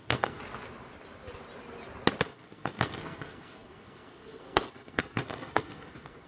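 Aerial fireworks shells bursting: about a dozen sharp bangs at uneven intervals, some in quick pairs, each trailing off in a short rumble.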